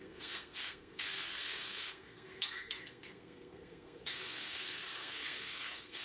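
Aerosol can of silver metallic spray paint hissing in bursts. There are two short puffs, a spray of about a second, a few quick puffs, then a long spray of about two and a half seconds near the end.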